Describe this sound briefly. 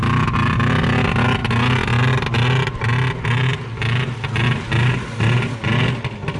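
Loud 1996 Arctic Cat Jag 440 snowmobile engine, a two-stroke twin, running straight piped with its exhaust silencer box removed. The engine note rises and falls repeatedly as the throttle is worked and the sled is ridden.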